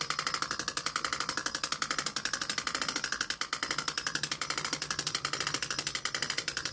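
Hand-cranked ratchet in an InTech Solutions truck camper lift clicking rapidly and evenly as the crank is turned to raise the camper. The mechanism has just been de-rusted and re-greased and runs without squealing.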